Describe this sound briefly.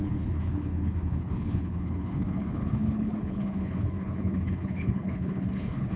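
Peterbilt garbage truck with an Amrep side-loader body, its natural-gas engine running and rising and falling in pitch as it drives.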